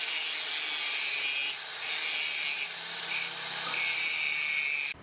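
A tool cutting into steel: a harsh, steady rasping with a thin high whine over it, dipping briefly twice and stopping abruptly near the end.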